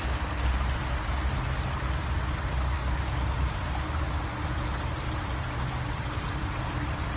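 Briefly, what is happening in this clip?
Steady rush of running water.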